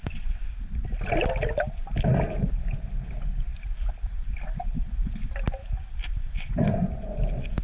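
Underwater sound of moving water around a submerged camera: a steady low rumble with a few louder swashes, the loudest about two seconds in, and several sharp clicks.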